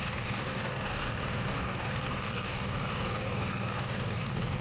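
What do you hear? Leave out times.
Boat engine running steadily, a constant low drone that holds the same pace and loudness throughout.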